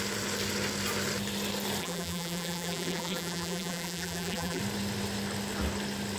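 Minced beef masala sizzling gently in a wok as it is stir-fried with a silicone spatula, its cooking liquid almost dried off. The sizzle stays steady, with a low hum underneath.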